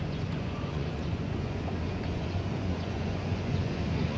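Boeing 737-500's CFM56 jet engines at taxi idle as the airliner taxis on a wet taxiway, a steady rushing noise mixed with rain. It grows slightly louder near the end.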